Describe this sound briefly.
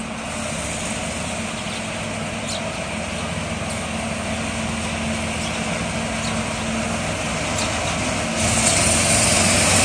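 GE U10B diesel-electric locomotive's engine running as it hauls a passenger train slowly toward the listener, with a steady low hum.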